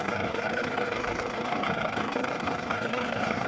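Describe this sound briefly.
1991 Suzuki DT9.9 two-cylinder two-stroke 9.9 hp outboard motor running steadily at idle with its cowling off.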